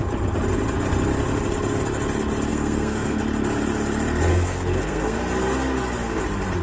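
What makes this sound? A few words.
jet ski engine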